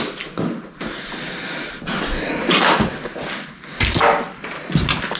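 Footsteps crunching and scraping over debris on a littered floor, with scattered clicks and knocks, a cluster of them near the end.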